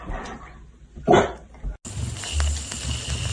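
A golden retriever gives one short bark about a second in.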